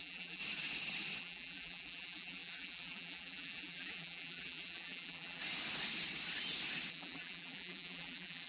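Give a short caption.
Steady, high-pitched insect chorus shrilling without a break.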